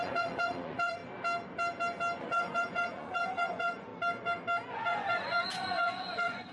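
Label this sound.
horn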